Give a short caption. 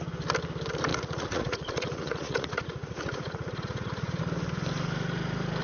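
Motorcycle engine running steadily at low speed, ridden over a rough dirt road, with a rapid low pulsing from the engine.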